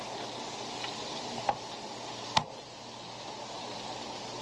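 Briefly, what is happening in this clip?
Steady hiss of hot deep-frying oil, with a few sharp clicks of a steel ruler and knife set down on a plastic cutting board.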